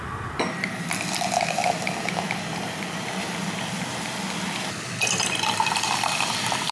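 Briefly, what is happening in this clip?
Rième sparkling spiced-apple drink poured from a swing-top glass bottle into a wine glass, the liquid splashing and fizzing as the foam rises.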